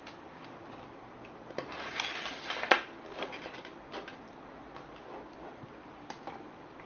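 Plastic multimeter test leads and a power cable being handled on a tabletop: a run of small clicks and rustles, the sharpest click about two and a half seconds in, and a few more near the end.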